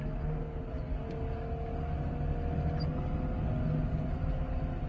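Diesel engine of a grapple-equipped heavy machine running as the machine moves and turns, a steady low rumble with a steady hydraulic whine over it.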